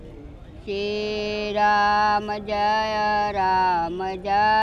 Ram Jhula, ROAD, Rishikesh, Uttarakhand, Inde - Rishikesh - Naga Sadu
Rishikesh - Naga Sadu
13 June 2008, 17:00